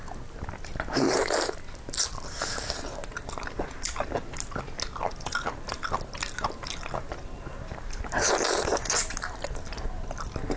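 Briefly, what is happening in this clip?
Close-up eating sounds: a person chewing mouthfuls of fried rice and chicken curry, with irregular wet chewing clicks and a few louder crunching bites.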